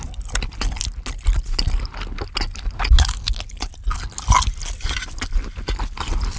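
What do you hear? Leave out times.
Close-miked eating sounds: bites into a soft chicken burger and a large smoked sausage, with steady wet chewing and crackling mouth noises and several loud bites along the way.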